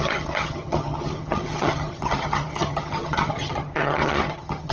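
Hands rummaging through a GoPro box and its plastic accessories and paper packaging on a desk: a run of small clicks, knocks and rustles, with a sharp knock just under two seconds in and a louder rustling clatter about four seconds in.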